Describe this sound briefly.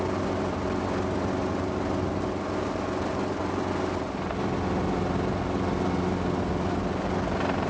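Hughes 269A piston helicopter in flight, heard from inside its open cabin: the four-cylinder piston engine and rotors drone steadily over a broad rush of air.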